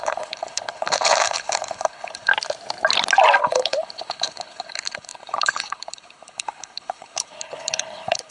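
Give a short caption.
Underwater sound: a scattered crackle of sharp clicks over a faint steady hum.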